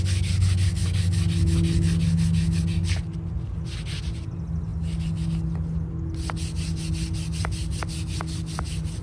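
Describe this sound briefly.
Hand brush scrubbing a stone grave marker in fast back-and-forth strokes, stopping briefly several times.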